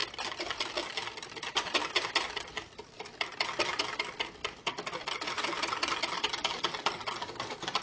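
Wire whisk beating fast in a plastic measuring jug, its wires rattling and clicking against the jug's sides as instant milk powder is mixed into water. There is a brief lull about three seconds in.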